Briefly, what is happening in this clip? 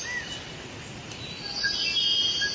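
Forest ambience.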